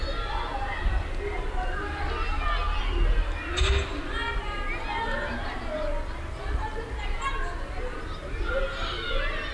hosingen, school yard
At a school yard at the end of the first morning intermission. Groups of school kids running around and finally gather at the school entrance.
Hosingen, Schulhof
Auf einem Schulhof am Ende der ersten Großen Pause. Gruppen von Schulkindern rennen umher und versammeln sich schließlich am Schuleingang.
Hosingen, cour de l'école
Dans la cour de l’école à la fin de la première récréation de la matinée. Un groupe d’écoliers court dans toutes les directions avant de se rassembler à l’entrée de l’école
Project - Klangraum Our - topographic field recordings, sound objects and social ambiences
Hosingen, Luxembourg, 11 July 2011, 12:40